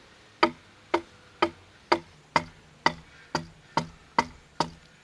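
Long-handled adze chopping into a large structural timber with short, even strokes, about two a second, shaving it down to a marked line.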